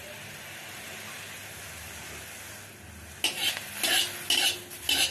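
A steady faint hiss from a hot, empty aluminium wok, then, a little over halfway through, a spatula scraping across the wok's bottom in quick regular strokes about two a second, the wok ringing faintly with each stroke. The wok is being seasoned on the heat to make it non-stick.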